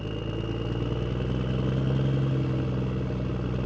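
A vehicle engine idling steadily, getting a little louder about one and a half seconds in.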